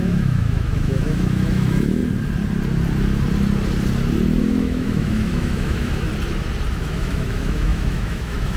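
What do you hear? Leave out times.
Street traffic dominated by motorcycle engines passing close by, their pitch rising and falling as several go past, over a steady low engine rumble.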